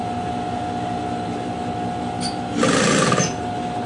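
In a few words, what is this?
sewing machine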